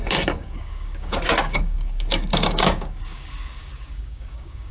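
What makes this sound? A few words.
knocks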